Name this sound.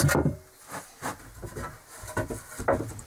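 hand saw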